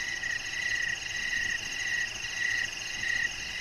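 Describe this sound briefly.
Evening animal chorus.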